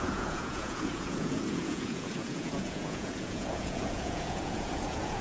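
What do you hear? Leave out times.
Howling wind.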